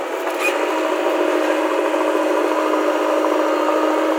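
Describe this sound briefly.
JCB 3DX backhoe loader's diesel engine running steadily under load as the backhoe digs and dumps soil.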